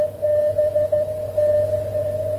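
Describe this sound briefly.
Morse code (CW) sidetone from an Icom IC-7300 transceiver sending on 20 metres: a steady pitched beep keyed with short breaks, over a low hum.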